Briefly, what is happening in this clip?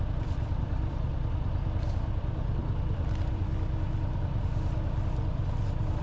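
A boat engine running at a steady idle: a low, even drone with a few steady hum tones above it and no change throughout.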